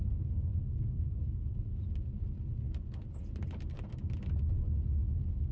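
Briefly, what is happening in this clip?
Car cabin noise while driving on a wet road: a steady low rumble of engine and tyres, with scattered light ticks and taps from rain on the windscreen.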